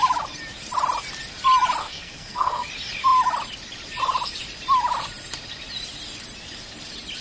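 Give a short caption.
Wild bird calling a long series of short, downward-slurred notes that come faster and faster.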